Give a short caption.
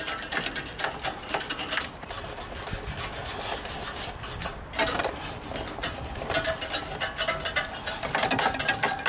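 Brush scrubbing and scraping along a refrigerator's wire condenser coils in quick scratchy strokes, cleaning off years of accumulated dirt.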